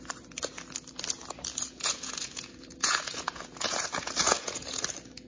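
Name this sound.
card pack wrapper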